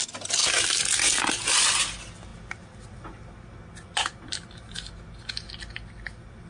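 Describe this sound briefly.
Foil wrapper of a chocolate surprise egg crinkling and tearing as it is peeled off, in several bursts. Between the bursts come scattered sharp clicks and taps as small plastic toy capsules are handled and set on the table.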